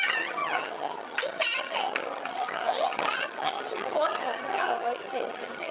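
Young children laughing and squealing with overlapping high-pitched voices as they romp on a pile of plush toys.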